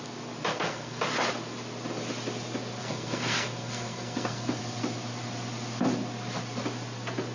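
Scattered light knocks and clicks over a steady low hum: two pairs of knocks about a second in, a sharper single knock about six seconds in, and fainter ticks between.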